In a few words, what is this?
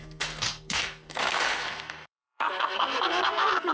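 laughter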